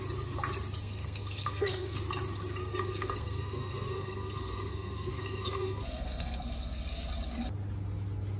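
Tap water running into a bathroom sink, with small splashes and drips as a wet hand washes a baby monkey's face under the stream.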